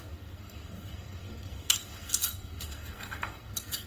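A few light metallic clinks and taps of a steel spoon against a stainless-steel pot, the sharpest about two seconds in, over a low steady hum.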